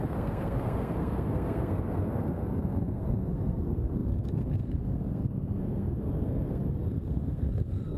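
Wind buffeting the microphone of a handlebar-mounted action camera on a mountain bike riding down a paved road, a loud steady rumble mixed with tyre noise on the asphalt. A few faint clicks come about halfway through.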